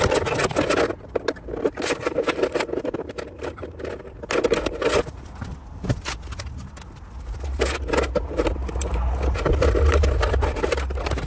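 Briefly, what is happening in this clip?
A sharp hobby knife scoring a clear Lexan polycarbonate RC car body, with scraping and clicking as the thin plastic shell is handled and flexed. The sounds come in irregular bursts with short pauses.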